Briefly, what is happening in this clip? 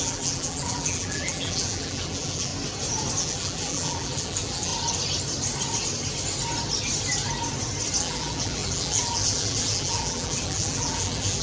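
Rosy starlings chirping.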